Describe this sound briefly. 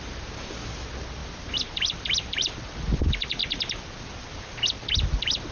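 Bar-winged prinia (ciblek) calling in short sharp chirps and rapid trills of evenly spaced notes, repeated in bouts, with a few low thumps along the way.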